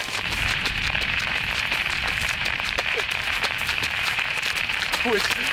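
Steady rushing wind noise on the microphone with a low rumble, with the light, quick ticks of running footsteps on a paved path.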